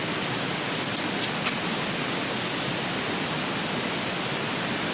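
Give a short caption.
Steady low hiss with sparse, faint clicks of a computer keyboard and mouse while text is being edited.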